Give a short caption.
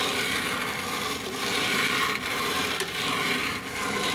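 Rope rubbing and sliding as it is pulled through the electrical service conduit: an uneven, rough scraping hiss that swells and eases.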